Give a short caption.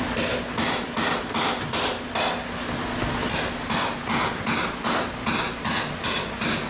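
Hammering on a building site.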